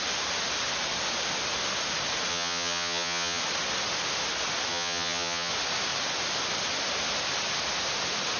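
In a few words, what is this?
rushing noise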